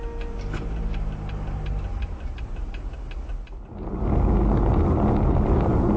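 Dashcam audio from inside a moving car: steady rapid ticking, about three to four clicks a second, over moderate engine and road hum. After a cut about three and a half seconds in, a much louder, dense rumble of tyres and engine takes over.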